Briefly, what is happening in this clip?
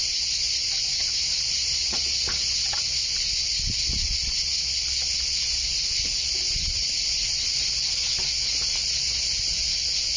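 Steady, high-pitched insect chorus.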